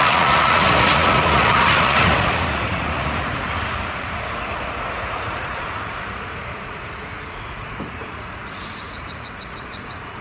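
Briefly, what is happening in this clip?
Airbus A319 jet airliner passing low on final approach.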